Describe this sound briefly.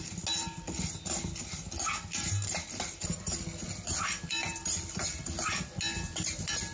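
Metal spoon stirring and scraping dry-roasting chana dal, urad dal, coriander and cumin seeds around a stainless steel pan: a steady run of irregular scrapes and clinks, without much sizzle, as the lentils are roasted until reddish.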